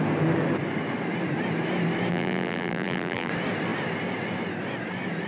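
Steady mechanical noise of steelworks plant at the open-hearth furnaces, with a faint wavering higher tone running over it.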